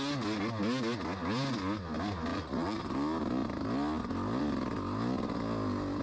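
Yamaha enduro dirt bike engine revved in quick, repeated throttle blips, its pitch rising and falling two or three times a second as the bike works along a rough trail.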